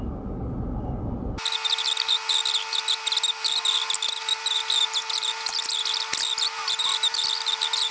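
A woman's recorded voice played fast-forward, sped up into rapid high squeaky chatter over a steady whine. It starts abruptly about one and a half seconds in, after a low rumble inside a parked car.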